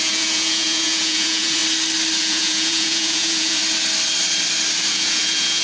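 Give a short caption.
Stick vacuum cleaner running steadily: a constant rushing hiss with a steady motor hum and whine.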